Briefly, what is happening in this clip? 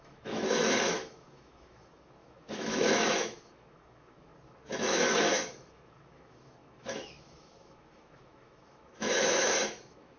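The wiper motor of a homemade rain-sensing wiper rig sweeping the blade across a glass panel, the wiping set off by water on its sensor.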